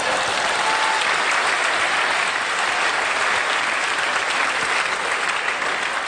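Audience applauding, swelling in at the start, holding steady, then dying away near the end.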